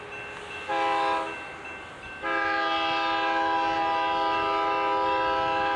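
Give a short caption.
Diesel locomotive's multi-chime air horn sounding the grade-crossing signal: a long blast, a short one and another long one.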